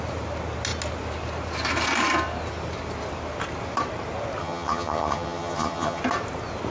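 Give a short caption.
Serving utensils clinking and tapping against metal pots and fluted metal plates as rice and stew are dished out: a scattered string of light clinks.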